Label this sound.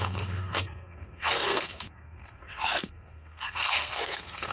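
masking tape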